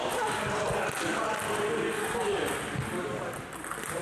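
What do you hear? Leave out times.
Table tennis ball clicking off bats and table in rallies, with hall reverberation, over a steady murmur of voices in the room.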